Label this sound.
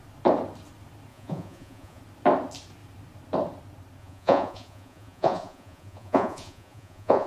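footsteps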